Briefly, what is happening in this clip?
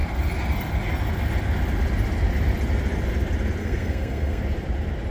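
Diesel locomotives and freight wagons moving through a station: a deep, steady rumble of engines and rolling wagons.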